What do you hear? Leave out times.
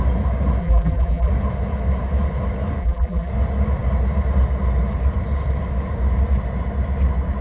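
Canadian Pacific F-unit diesel locomotives and red road units running at low throttle as they back slowly through the rail yard toward a train for coupling: a steady low rumble.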